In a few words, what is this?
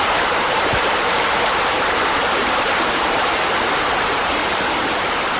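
water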